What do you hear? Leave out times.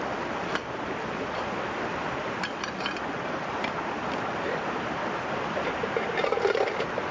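Stream water rushing steadily.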